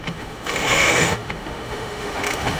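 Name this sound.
rope block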